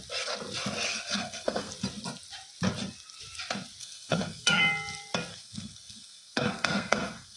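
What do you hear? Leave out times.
A steel spatula scrapes and stirs chopped onions with garlic and ginger paste as they fry in oil in a metal pan, with an irregular scrape and clatter over a steady sizzle.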